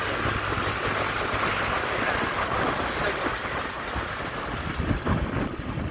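Wind rushing over the microphone, with the steady noise of a moving vehicle underneath.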